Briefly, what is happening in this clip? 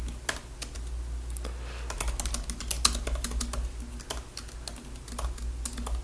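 Typing on a computer keyboard: a quick, irregular run of keystroke clicks over a steady low hum.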